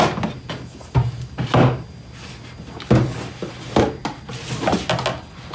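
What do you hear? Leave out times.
A rigid cardboard gift box being handled on a wooden table and its hinged lid opened: a series of thunks, taps and cardboard rubbing.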